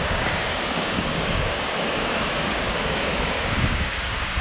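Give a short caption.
Steady rush of Ramona Falls' water cascading, with uneven low buffeting of wind on the microphone.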